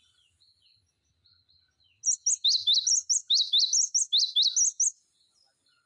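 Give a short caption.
Cinereous tit (gelatik batu) singing.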